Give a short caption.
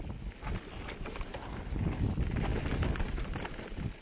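Mountain bike descending a dirt trail at speed: wind rumble on the microphone with irregular clattering knocks as the bike goes over bumps and roots.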